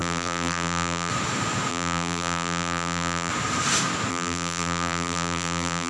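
Steady background hum and hiss with a faint steady high whine, broken by a few brief soft noises.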